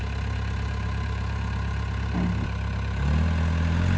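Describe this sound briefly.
2003 JCB 210S backhoe loader's diesel engine running.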